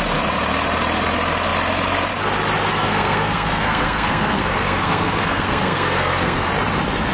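Swaraj 744 FE tractor's three-cylinder diesel engine running steadily, with an even, low engine note.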